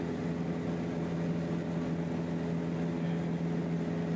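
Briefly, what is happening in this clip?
American Champion 8KCAB Super Decathlon's four-cylinder Lycoming engine and propeller droning steadily in flight, heard from inside the cockpit.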